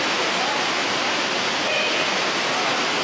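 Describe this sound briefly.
Steady, even hiss of outdoor background noise, with a few faint short chirps.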